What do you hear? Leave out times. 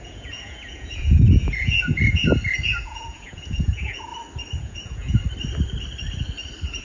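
Birds chirping over a steady high insect drone.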